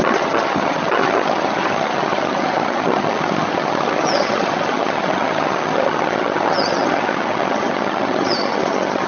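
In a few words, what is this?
otters and water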